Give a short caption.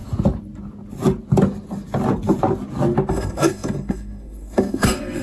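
Scraping, rubbing and clicking as fingers and a screwdriver work at the rubber door seal and coiled retaining spring of a Bosch Serie 8 front-loading washing machine.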